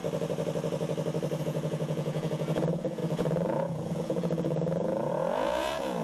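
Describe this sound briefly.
Yamaha R3's parallel-twin engine idling steadily through an SC Project exhaust canister with a resonator.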